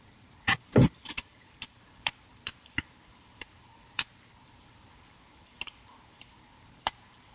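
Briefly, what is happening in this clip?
Scattered sharp plastic clicks and scrapes as a screwdriver tip pries at the locks of a GM E38 PCM harness connector.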